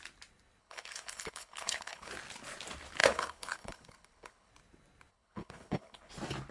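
Packaging crinkling and rustling as items are handled and taken out of a parcel, in irregular spells with sharp crackles, the loudest about three seconds in. A short voice sound near the end.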